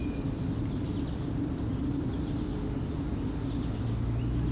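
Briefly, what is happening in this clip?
Backyard ambience.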